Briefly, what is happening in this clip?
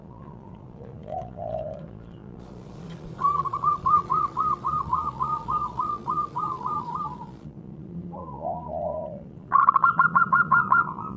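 Zebra dove (perkutut) singing: repeated bouts of rapid staccato coos strung into a quick trill at a steady pitch, several bursts with short pauses between them.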